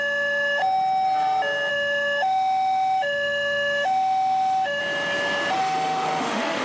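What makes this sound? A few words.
crossing alarm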